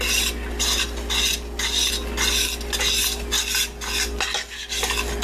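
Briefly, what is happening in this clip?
Pizza dough being mixed from flour and water by hand in a stainless steel pot: a long run of wet stirring and scraping strokes against the pot.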